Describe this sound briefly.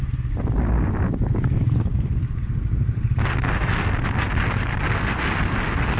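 Motorcycles riding along a road, with engine rumble and wind buffeting on the microphone.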